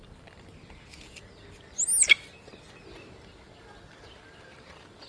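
A baby macaque gives one short, shrill squeal about one and a half seconds in. The pitch flicks up and then drops steeply.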